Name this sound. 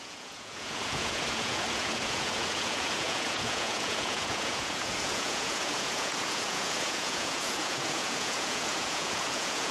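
stream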